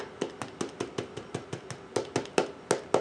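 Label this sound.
ink pad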